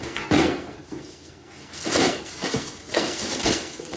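Plastic wrapping rustling and cardboard scraping as the wrapped mower handle parts are pulled out of the shipping box. There are several separate short handling noises, the loudest about half a second in.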